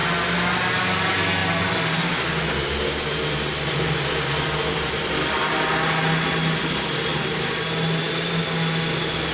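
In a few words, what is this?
drone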